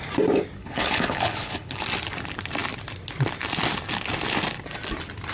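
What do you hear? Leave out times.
Plastic zip bags holding action-camera mounts crinkling and rustling as they are handled and lifted out of a cardboard box.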